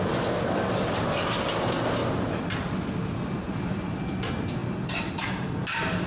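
An automated cheese-turning robot in an aging warehouse runs with a steady low motor hum. From about two seconds in, its mechanism gives several sharp clacks and knocks as it handles the cheese wheels.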